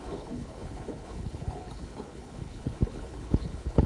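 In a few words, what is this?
handling noise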